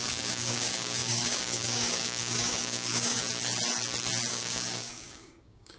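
A steady hiss with a low electrical hum underneath. It swells in at the start and fades out shortly before the end.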